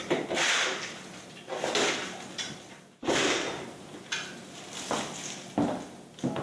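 A door being handled: a series of sharp knocks and clatters, each fading quickly, the sharpest about two and a half seconds in.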